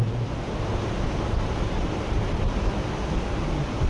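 Steady low rumbling noise with no voice or tune in it.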